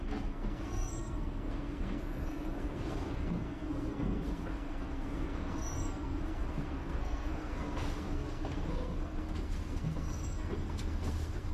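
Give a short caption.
Subway station ambience: a steady low rumble of a metro train in the station.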